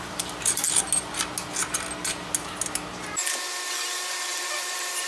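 Light metal clicks and ticks as a long 6x100 bolt is fitted into the timing gear cover of a Honda Wave S 125 engine by hand. The clicks stop about three seconds in, leaving only a faint steady hum.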